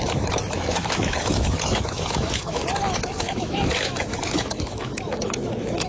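Rapid, irregular rifle fire in a close-range firefight, many shots in quick succession, with men shouting in between.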